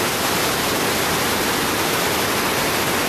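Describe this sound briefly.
Whitewater rushing over a rock ledge drop and through a river rapid: a loud, steady rush of water.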